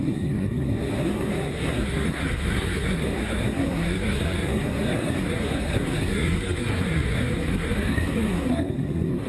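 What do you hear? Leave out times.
Wind buffeting a helmet-mounted action camera as a Yamaha Ténéré motorcycle rides along a gravel track: a steady low rumble of wind noise with the bike's engine and tyres underneath.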